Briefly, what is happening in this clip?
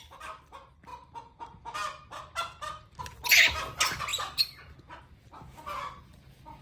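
Short animal calls repeating through the clip, clucking-like.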